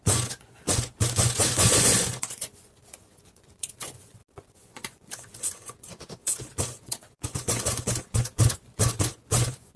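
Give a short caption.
Sewing machine stitching in short stop-start runs, a rapid mechanical clatter, as lace is sewn along a blouse neckline.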